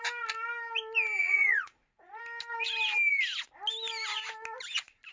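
Ring-necked parakeet calling: a run of drawn-out, nasal calls about a second long each, some ending in a falling squawk, with sharp clicks between them and a short break about one and a half seconds in.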